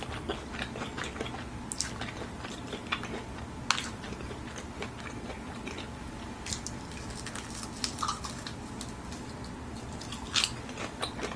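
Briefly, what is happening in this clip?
Biting and chewing of a crispy fried chicken wing coated in crushed Flamin' Hot Cheetos: irregular crunches and mouth clicks.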